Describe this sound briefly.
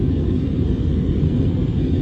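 Steady cabin noise of an Airbus A321neo airliner in flight: a loud, even low rumble of engines and airflow, with a few faint steady whining tones above it.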